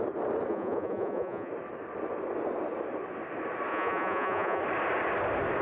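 Airbus A380 jet engines running at takeoff power as the airliner climbs out. A steady rush of engine noise carries a faint whine and grows louder about three and a half seconds in.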